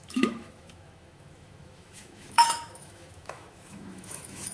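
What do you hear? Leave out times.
Spice paste being ground on a sil-batta.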